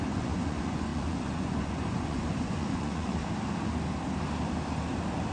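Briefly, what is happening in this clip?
New Holland CX8.90 combine harvester running steadily while harvesting wheat: its engine and threshing machinery make a continuous, even mechanical noise with a low hum underneath.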